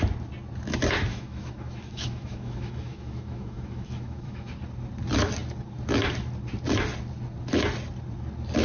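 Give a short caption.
Kitchen knife chopping a peeled onion on a thin plastic cutting mat over a stone countertop.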